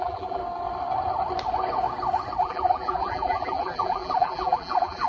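Emergency-vehicle siren: a steady tone at first, then from about a second and a half in a fast rising-and-falling yelp, about three cycles a second.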